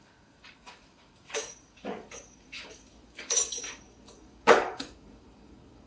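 A string of about ten short, sharp sounds spread over several seconds, the loudest about four and a half seconds in, with a thin high squeak running under some of them.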